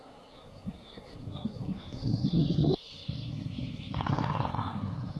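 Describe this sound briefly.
Outdoor ambience: small birds chirping.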